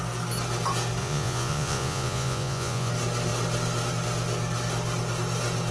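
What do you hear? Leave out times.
La Marzocco Linea Mini espresso machine's rotary pump running through a shot extraction: a click of the brew paddle.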